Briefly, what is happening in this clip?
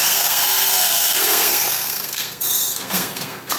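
Electric carving knife cutting a roast turkey.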